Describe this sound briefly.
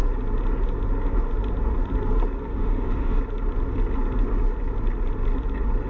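Steady wind buffeting and road rumble on the microphone of an action camera carried by a moving cyclist, heaviest in the deep low end.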